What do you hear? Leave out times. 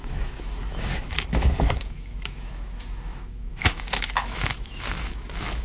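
Dyed gym chalk being crushed and crumbled by hand: crunchy crackling as the blocks break up, coming in spells with brief pauses between, and loose powder rustling under the fingers.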